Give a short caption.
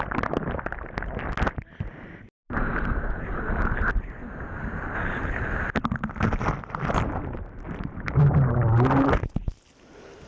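Breaking surf and churning whitewater heard through a bodyboard-mounted GoPro that keeps going under and coming up. Underwater there is a muffled rumbling and gurgling, and above it splashing and rushing water, in irregular loud surges.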